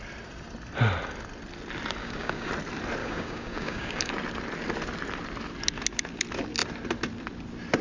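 Mountain bike tyres rolling over loose gravel, a steady crunching hiss, with a run of sharp clicks and ticks from about five and a half seconds in.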